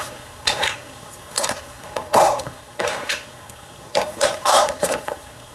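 Plastic LEGO pieces clicking and snapping as orange fender parts are pressed onto a small LEGO City truck, about a dozen short, irregular clicks with the loudest about two seconds in.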